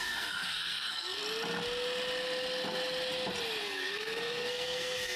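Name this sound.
angle grinder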